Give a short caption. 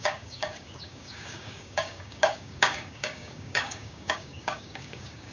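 Metal spoons tapping and scraping against a bowl and a plate during eating.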